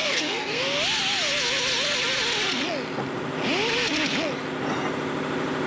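Pneumatic right-angle die grinder with a small abrasive disc deburring the cut ends of steel tubes: a loud air hiss with a whine that wavers up and down as the disc is pressed against the tube. It stops about 2.5 s in, runs again in a short burst about a second later, then only a steady machine hum remains.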